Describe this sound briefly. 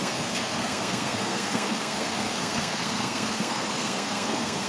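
Small waterfall pouring out of culvert pipes into a shallow stream: a steady, unbroken rush of water.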